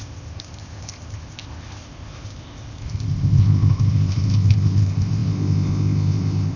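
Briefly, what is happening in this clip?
Water from an outdoor tap running and splashing over a bird of prey's soaked feathers, with scattered sharp drips and splashes throughout.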